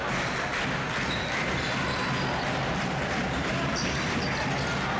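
A basketball being dribbled on a hardwood gym court under a steady murmur of the crowd.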